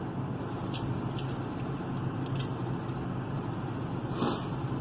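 Eating sounds: a few faint clicks as a seafood shell is picked apart by hand, then a short slurp about four seconds in as a piece goes into the mouth, over a steady low hum.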